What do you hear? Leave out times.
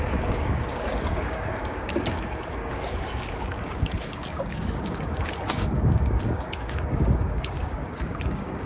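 Water lapping and gurgling, with scattered light clicks.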